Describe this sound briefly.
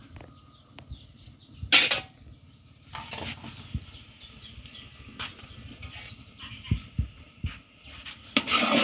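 Chickens clucking faintly over a steady high-pitched whine.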